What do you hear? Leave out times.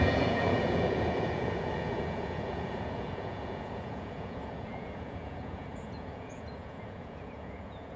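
A train running on the track and moving away.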